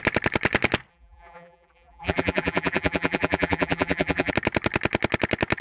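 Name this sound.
paintball marker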